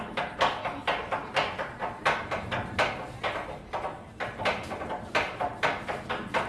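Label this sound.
candy chopping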